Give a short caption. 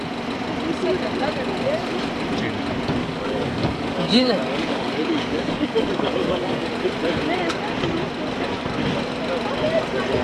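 Inside a passenger train coach rolling slowly through a station: a steady low engine hum.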